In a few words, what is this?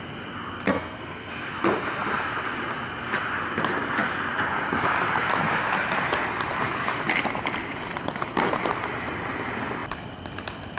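inline skates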